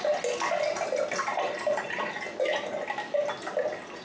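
Water dripping and splashing into a cup at the kitchen tap, a quick irregular string of short plinks.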